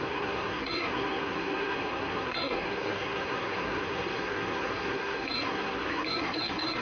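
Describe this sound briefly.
HobbyKing ECO 6-10 balance charger's built-in beeper giving short, high beeps as its buttons are pressed.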